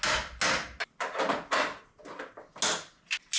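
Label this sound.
breaker panel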